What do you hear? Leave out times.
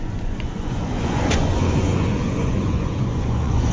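Wind buffeting a handlebar-mounted camera's microphone and mountain-bike tyres rolling on a dirt road during a descent, with occasional sharp clicks.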